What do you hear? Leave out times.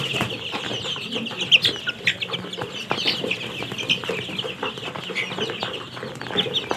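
A brood of young chicks peeping continuously, many short high calls overlapping, with a few louder bursts of peeping, over the light patter of feed grain poured by hand into a plastic feeder.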